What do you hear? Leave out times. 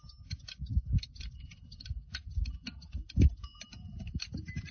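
Goats bleating during hand shearing.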